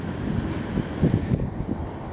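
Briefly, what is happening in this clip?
Freight tank cars rolling past on the rails.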